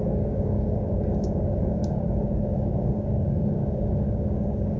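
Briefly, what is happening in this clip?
Casting-plant machinery running: a steady low rumble with a few held hum tones above it, which the uploader takes for failing equipment.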